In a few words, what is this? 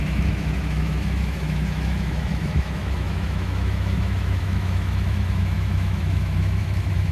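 car engine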